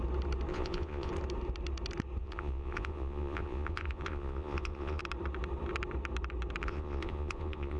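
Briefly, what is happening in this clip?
Wind rushing over the camera microphone and tyre noise on asphalt as a bicycle descends a paved road at speed: a loud, steady low rumble with a constant hum.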